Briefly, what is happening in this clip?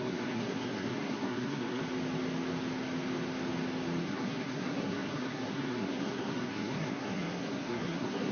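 Steady electric machine hum with a low drone that holds one pitch, from the CNC plasma table's equipment running at standby before the cut begins.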